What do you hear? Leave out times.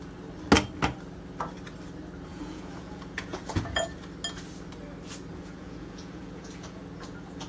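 Kitchen equipment, parts of an electric blender among it, being handled and set down on a granite countertop: scattered knocks and clinks in small clusters over a steady low hum.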